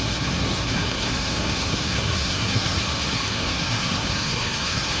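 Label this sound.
mechanical drone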